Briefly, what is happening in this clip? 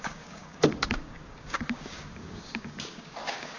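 Canoe being paddled through calm water: paddle strokes splashing and dripping, with irregular knocks of the paddle against the canoe's hull.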